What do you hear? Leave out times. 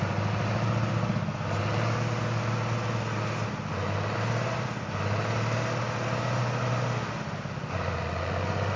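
Diesel engine of a red International Harvester four-wheel-drive tractor working hard through deep mud, its revs rising and falling again and again.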